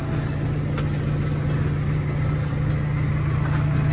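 Cummins ISX diesel engine idling steadily, its newly fitted air compressor pumping up the air tanks.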